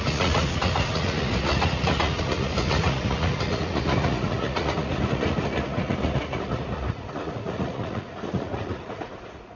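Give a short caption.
Marine Liner electric train of 223-5000 series cars passing at speed, its wheels clicking over the rail joints.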